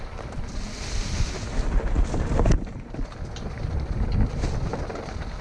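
Wind rushing over the microphone while a fat-tire electric bike rolls down a dirt trail covered in dry leaves, with a few short knocks and rattles as it goes over bumps.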